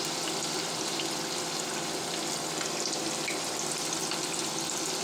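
Cabbage manchurian balls deep-frying in hot refined oil in a pan: a steady sizzle with scattered small crackling pops.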